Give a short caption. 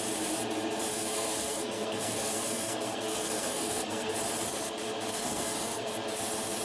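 Airbrush spraying paint onto a small plastic model part.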